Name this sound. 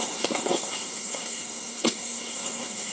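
fruit bunches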